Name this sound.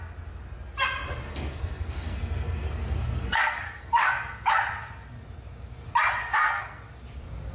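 dog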